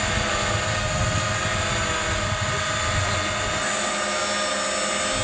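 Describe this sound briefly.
Electric motor and propeller of a radio-control model aeroplane whining steadily.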